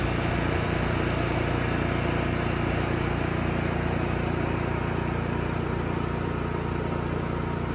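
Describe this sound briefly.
Honda EB6000 portable generator engine running steadily, powering a misting fan.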